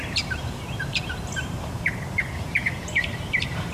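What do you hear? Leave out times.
Northern mockingbird singing a long, varied run of phrases, repeating each note several times before switching to a new one.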